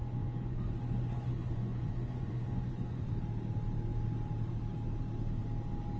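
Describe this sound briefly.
Inside the cabin of a Boeing 777-300ER climbing out after takeoff.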